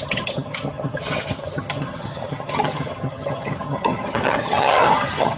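Tomato-and-spice gravy simmering in an aluminium pressure cooker around a mound of freshly added rice, a steady patter of small bubbling pops. A louder swishing noise swells about five seconds in.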